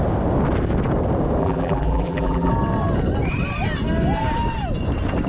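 Wind rushing over a helmet-mounted camera and a downhill mountain bike rattling at speed over a wooden boardwalk and rocky trail. Spectators shout and yell encouragement from about two to five seconds in.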